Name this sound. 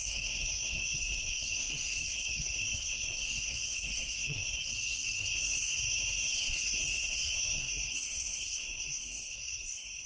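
insects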